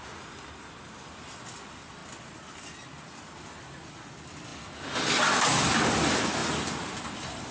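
Freight train of flatcars rolling past, a steady rumble of wheels on rail. About five seconds in there is a sudden loud surge of noise that fades over a second or two.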